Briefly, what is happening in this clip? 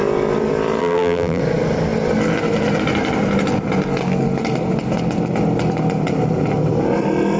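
Yamaha XJ6's inline-four engine under way, revving up and dropping back again and again as it pulls through the gears, with wind rush on the microphone.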